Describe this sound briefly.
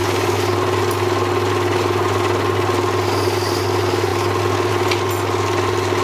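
Electric lathe running steadily: a constant motor hum with no change in speed.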